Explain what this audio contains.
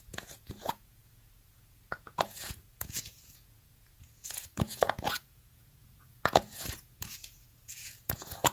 Sound effects > Objects / House appliances
I recorded myself opening and closing a facial-cream container - Quality: bit of reverb and white-noise.